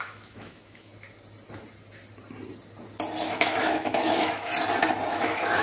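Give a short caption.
A steel spoon stirring mustard seeds and dal in hot oil in an aluminium kadai.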